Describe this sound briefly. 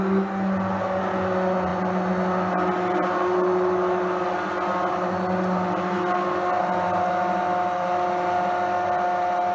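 Hand blender motor running steadily as it churns cream into butter, its pitch shifting slightly as the load changes.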